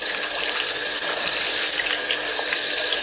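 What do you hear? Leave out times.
Night chorus at a waterhole.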